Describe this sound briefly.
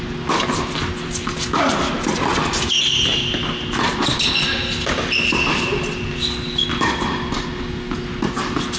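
Tennis being played: sharp racket strikes and ball bounces at irregular intervals.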